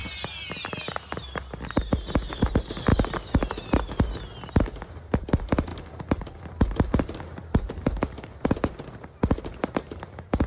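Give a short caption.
Fireworks going off: many whistling fireworks sound together over steady crackling, each whistle falling in pitch.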